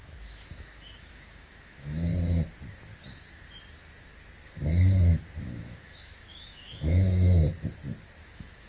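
Young Jindo-mix puppy snoring in its sleep: three long snores, one about every two and a half seconds.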